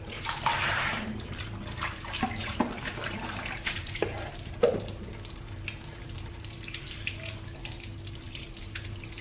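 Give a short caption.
Tap water running and splashing into a plastic colander as cut green chilies are rinsed and turned over by hand. A few louder knocks come through along the way.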